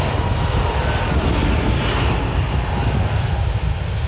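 A British Airways Airbus A380's four Rolls-Royce Trent 900 turbofan jet engines running as the airliner rolls along the runway: a deep rumble with a thin steady whine over it.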